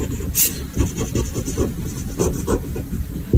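Pen writing on paper by hand: faint, irregular scratching strokes, with one sharper tick about three and a half seconds in.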